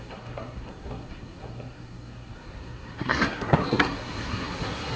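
A quiet room with a few faint ticks, then, about three seconds in, the metallic clicks and rattle of a deadbolt and doorknob being turned as a door is unlocked and opened.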